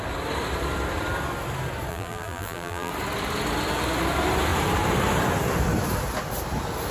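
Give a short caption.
Heavy diesel trucks and tractor-trailers passing close by, with engine rumble and tyre noise on the road.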